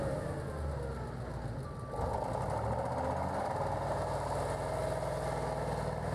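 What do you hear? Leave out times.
Deutz F8L413 air-cooled V8 diesel of a Wagner ST3.5 underground scooptram loader running as the machine drives, its engine speed rising and falling with the throttle several times.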